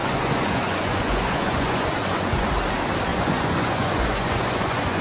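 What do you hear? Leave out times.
Fast-flowing woodland stream rushing over rocks and through fallen branches in small white-water cascades: a steady, full rush of water.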